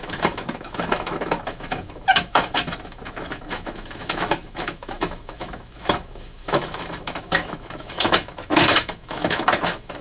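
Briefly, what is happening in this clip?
Plastic housing and carriage parts of a Canon PIXMA MP-series printer being handled and worked apart by hand: irregular clicks, knocks and scraping of hard plastic.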